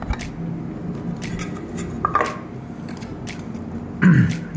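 Light clicks and knocks of a hard acrylic display-case cover being lifted off a diecast model's plastic base and handled. Near the end, a short vocal sound from the man, the loudest thing here.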